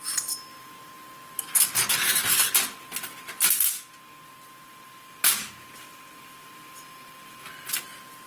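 Small metal tools and parts being handled: clicks and clatter of screws, a screwdriver and a steel bracket against the metal bed of a laser cutter. Two sharper knocks stand out, a loud one a little before halfway and another about two seconds later.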